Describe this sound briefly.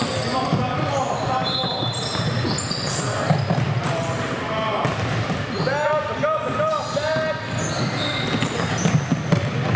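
A basketball being dribbled on a hardwood court, with players' voices calling out and a few short high squeaks, all echoing in a large gym.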